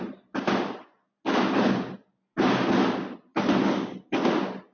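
Firecrackers going off: six loud bangs in about five seconds, each starting sharply and trailing off in a long echo.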